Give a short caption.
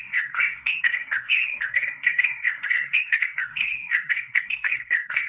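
Yellow-vented bulbul singing.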